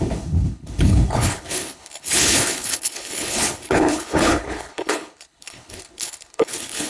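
Irregular rustling, crinkling and clatter of food packaging and disposable containers being handled, with a few sharp knocks.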